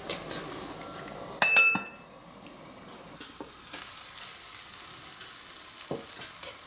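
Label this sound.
cooking pot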